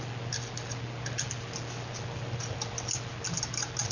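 A few faint, sharp clicks of a small screwdriver working the screws on a MODION ion pump's power-supply housing, coming closer together near the end, over near silence with a faint steady low hum.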